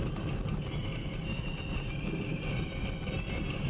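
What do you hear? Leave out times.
Steady rumble and rattling of a moving vehicle.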